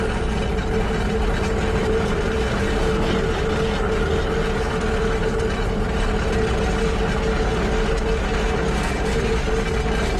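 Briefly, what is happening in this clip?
Running gear of the Shay geared steam locomotive SL-31 turning as the train rolls along: its truck's bevel gears and wheels make a steady, loud mechanical clatter over a deep rumble.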